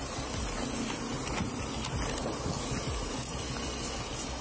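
Scuffing and rustling of clothing and skin against a police body camera's microphone during a close physical struggle, heard as a steady rough hiss with a few faint knocks.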